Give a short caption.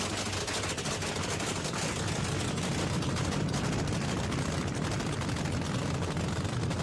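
Supercharged nitromethane V8 of a drag-racing funny car running at close range: a loud, fast crackling rattle like machine-gun fire.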